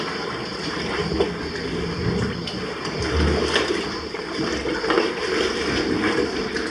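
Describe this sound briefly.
Sea water sloshing and lapping right at the microphone, with small irregular splashes and gurgles.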